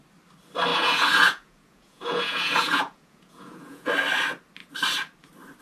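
Pointed wooden stylus scratching the black coating off a scratch-art sheet: four scraping strokes, each under a second long, with short pauses between, the last one shorter.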